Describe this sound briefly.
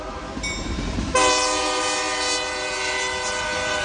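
A CN freight diesel locomotive's air horn blowing several long, loud blasts with short breaks as the train approaches a grade crossing.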